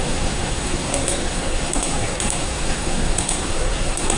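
Computer mouse buttons clicking: about five quick double clicks, each pair a fraction of a second apart, spread over a few seconds.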